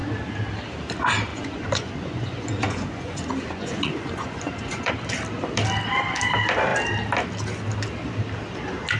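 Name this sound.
rooster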